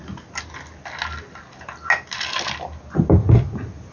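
A person taking a drink: small handling clicks, a short sip about two seconds in, and swallowing a little past three seconds.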